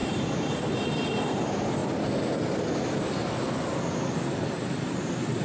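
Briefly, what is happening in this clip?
Steady outdoor background rumble, like distant traffic.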